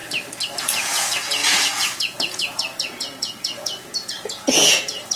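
A travel coffee mug chirping: a fast, even run of short, high, bird-like chirps, several a second, each dropping in pitch. A brief, louder, rougher noise cuts in about four and a half seconds in.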